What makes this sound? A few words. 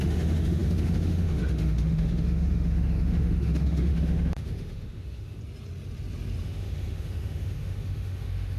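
car engine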